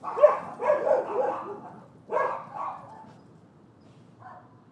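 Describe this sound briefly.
Dogs barking.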